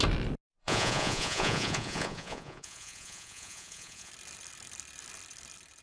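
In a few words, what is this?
mirror impact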